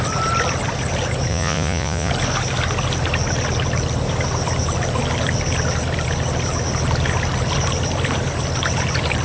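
Steady rush of shallow water flowing along a small field canal, with faint high chirps repeating about three times a second.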